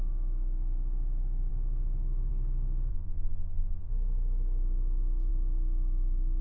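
Steady drone of a Volvo B11R coach's diesel engine and road noise inside the passenger saloon while under way, the engine note changing slightly about three and a half seconds in.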